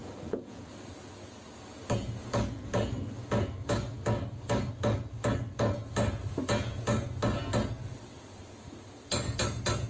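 Hammer striking a threaded metal rod at a boat's rudder fitting. About three blows a second for several seconds, then a short pause, then quicker blows, about five a second, near the end.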